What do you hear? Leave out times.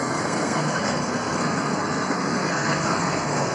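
Renfe electric passenger train pulling into the station: a steady rumble that grows slowly louder as it approaches.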